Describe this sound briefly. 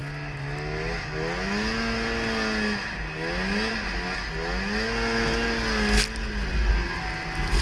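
Polaris Indy Trail 500 snowmobile's two-stroke engine running under throttle.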